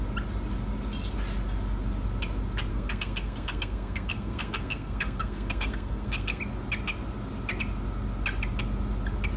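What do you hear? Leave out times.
A cockatiel making many faint, short chirps at an irregular pace, which the owner takes for a female's mating call, over a steady low hum.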